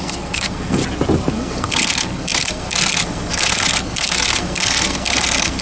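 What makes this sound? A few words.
camera shutter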